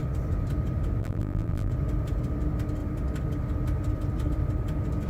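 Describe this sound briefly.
Cab of a ChS4 electric locomotive under way.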